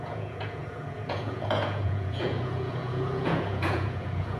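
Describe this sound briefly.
Several sharp metallic clinks and knocks, like hand tools or metal parts being handled, over a steady low hum.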